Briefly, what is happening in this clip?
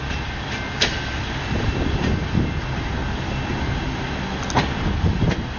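A train rolling in: the steady low rumble of the locomotive's engine and the cars moving Monon Business Car #2 along the track, with a few sharp clicks along the way.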